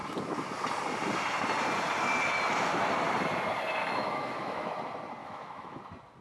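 A Thurbo Stadler GTW electric railcar passing, its wheels rolling on the rails with a few faint high tones. The sound swells for a few seconds, then fades away about six seconds in as the train draws off.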